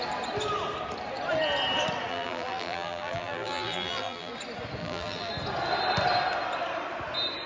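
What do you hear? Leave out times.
Indoor volleyball play in a large echoing gym: players and spectators calling out and chattering, the ball being struck, and short high squeaks of sneakers on the court floor recurring throughout.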